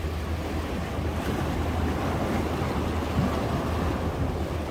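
Small waves of a calm sea washing against shoreline rocks: a steady hiss of surf with a low, even rumble underneath.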